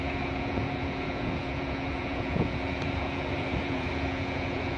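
Steady hum of a container ship's machinery: an even rushing noise with several held tones over it, and one faint knock midway.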